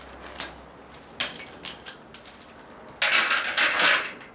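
Heavy-duty roller chain for a motorized-bicycle engine kit clinking as it is handled: a few sharp metallic clicks, then a louder stretch of rattling about three seconds in as the chain is dragged up to the sprocket.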